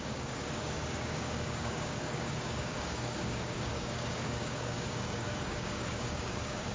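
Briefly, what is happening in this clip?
Wheel blast machine for propane cylinders running.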